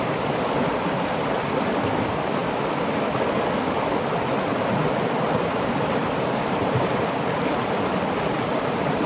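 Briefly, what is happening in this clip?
Shallow, rocky stream rushing over stones in small rapids: a steady, unbroken rush of water.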